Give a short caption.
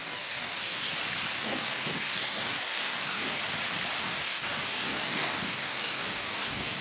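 Loud, steady rushing of fast-flowing river water over rapids.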